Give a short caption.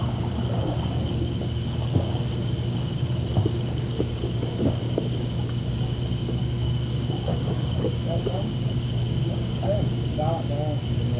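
Old camcorder videotape soundtrack: a steady low hum and a thin, constant high whine.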